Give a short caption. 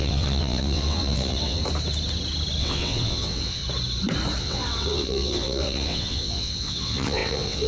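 Crickets chirring steadily at night over a low hum.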